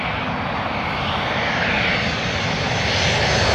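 Boeing 737 Classic's CFM56-3 turbofan engines on landing approach, a steady jet engine noise growing louder as the airliner comes in low overhead.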